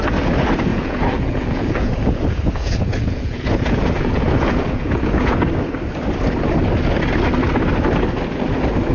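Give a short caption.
Mountain bike riding fast down a rough dirt trail: a continuous rumble of knobbly tyres over dirt, roots and stones, with the chain and frame rattling and wind buffeting the microphone.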